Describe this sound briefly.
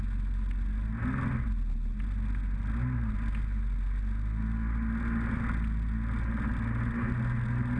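Kawasaki SXR800 stand-up jet ski's two-stroke twin engine running under way.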